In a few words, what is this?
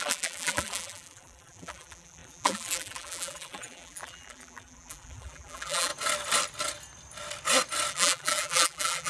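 hand saw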